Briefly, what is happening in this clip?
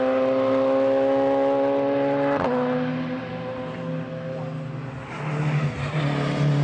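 Race car engines accelerating hard at full throttle, the note climbing in pitch and dropping sharply at each upshift.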